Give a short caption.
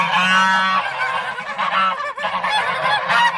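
A group of geese honking continuously, many calls overlapping one another.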